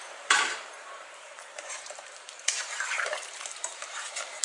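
A ladle stirring soup in a pot, scraping and splashing in the liquid, with a single sharp knock about half a second in.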